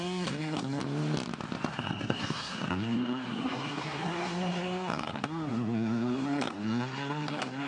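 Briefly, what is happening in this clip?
Mitsubishi Lancer Evolution rally car's turbocharged four-cylinder engine revving hard in several passes, the revs climbing and dropping through gear changes, with tyre squeal and sharp pops.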